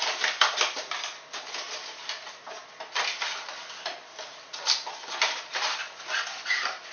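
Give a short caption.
A wooden dresser and its hinged flaps knocking, rattling and scraping as a person climbs through it.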